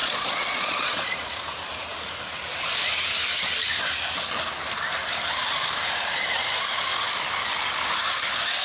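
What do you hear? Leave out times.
Several 1/8-scale electric RC buggies racing on a dirt track: a high rushing noise of motors and tires on dirt that swells and fades as the cars pass, with a few sharp clicks.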